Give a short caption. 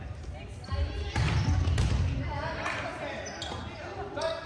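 Indoor volleyball rally sounds: sharp thuds of the ball being struck and bouncing on the hardwood gym floor at irregular moments, with players shouting and calling to each other, all echoing in the large hall.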